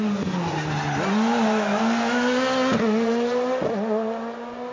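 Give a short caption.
Škoda Fabia S2000 rally car's four-cylinder engine revving hard, its pitch dipping as it brakes and downshifts for bends and climbing again as it accelerates, with tyre squeal.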